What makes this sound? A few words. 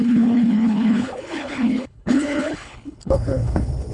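jigsaw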